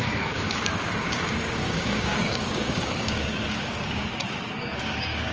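Road traffic: a steady mix of engines from passing three-wheeler auto-rickshaws and trucks.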